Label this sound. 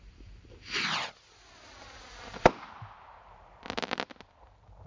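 firework rocket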